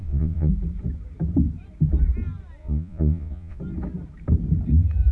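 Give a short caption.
Knocks and thumps of paddles and bodies against an outrigger canoe's hull as crew change over from a chase boat, over a low rumble, with faint voices.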